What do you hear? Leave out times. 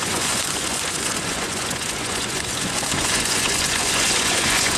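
Rain falling in a steady, even hiss.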